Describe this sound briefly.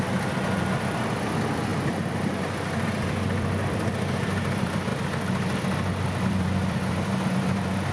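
Engine of a four-wheel farm utility vehicle idling steadily: a low, even hum throughout.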